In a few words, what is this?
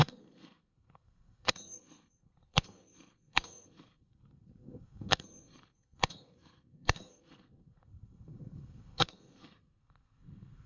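rifle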